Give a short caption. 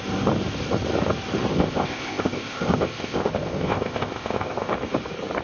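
Road noise heard from inside a moving car: engine and tyres running steadily, with many small knocks and rattles.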